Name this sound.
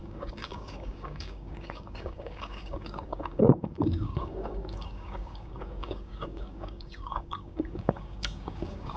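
ice chewing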